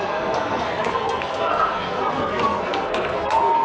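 Basketball arena crowd chatter with players running on the hardwood court: a scatter of sharp footfalls and ball bounces as the ball is brought upcourt.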